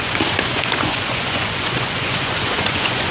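Steady patter of rain, with a few sharp ticks in the first second.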